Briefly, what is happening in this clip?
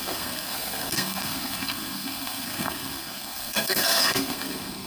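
Soya chunks sizzling faintly in hot oil in an aluminium kadhai, stirred with a metal spatula. The spatula scrapes and knocks against the pan several times.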